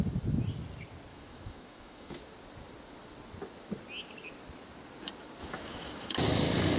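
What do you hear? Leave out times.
Steady high-pitched drone of insects in the trees.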